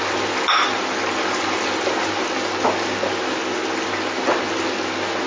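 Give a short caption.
Mutton gravy sizzling steadily in a metal pan on a low flame as it reduces, stirred with a ladle that knocks sharply against the pan about a dozen times at irregular intervals.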